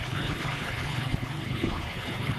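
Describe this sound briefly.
Motorcycle engine running steadily while riding along a road.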